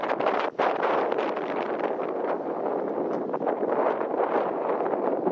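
Wind buffeting the camera's microphone: a steady rough rushing noise with small crackles and knocks running through it, briefly dropping out about half a second in.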